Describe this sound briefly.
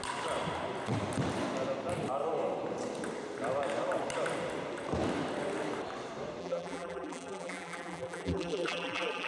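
Table tennis ball clicking off the rackets and the table in irregular runs during rallies, with voices in the background.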